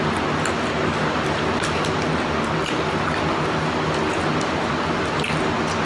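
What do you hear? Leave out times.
A person eating chicken wings: a few short, sharp mouth smacks and clicks.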